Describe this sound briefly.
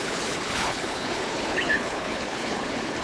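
Swift river water rushing steadily over shallow riffles.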